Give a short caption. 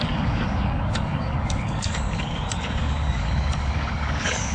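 Radio-controlled Traxxas Slash 2WD VXL trucks driving laps: their brushless electric motors whine, rising and falling in pitch as they speed up and slow down, over a steady noise. Many short, sharp clicks and knocks run through it.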